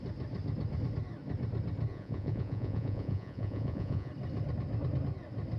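Opel car engine running at a raised cold-start idle of about 1500 rpm in deep frost, just after starting. Its note swells and dips about once a second.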